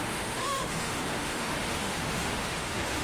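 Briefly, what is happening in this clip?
Wind rushing over the microphone of a moving motorcycle: a loud, steady noise with no letup.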